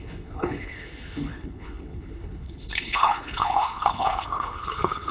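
Cola poured from a plastic bottle into a drinking glass. The pour starts about two and a half seconds in and runs as a steady rush of liquid.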